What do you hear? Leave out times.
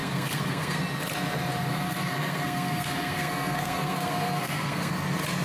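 Print-and-apply labeling machine running: a steady drone from its conveyor and drives.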